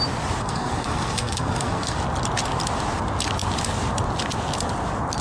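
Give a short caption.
Small metal clicks and jingles of a tree climber's rope and hardware as he handles his climbing line, scattered irregularly over a steady low rumble.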